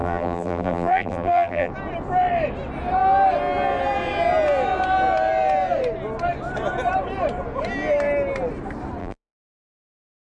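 A crowd of protesters shouting, whooping and jeering, with many voices over one another and no words standing out. The sound cuts off suddenly near the end.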